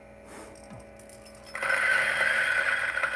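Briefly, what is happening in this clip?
Lagom P64 flat-burr coffee grinder at its top speed setting: the motor spins up with a faint rising whine.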